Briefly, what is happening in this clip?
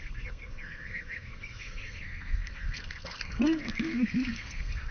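A family of Canada geese with goslings calling, a steady chatter of many short, high peeps.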